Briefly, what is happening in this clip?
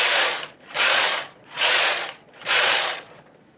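Knitting machine carriage pushed back and forth across the metal needle bed, knitting about twenty rows in quick succession.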